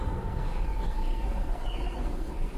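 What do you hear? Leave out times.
Film soundtrack ambience: a low rumble under a held high tone.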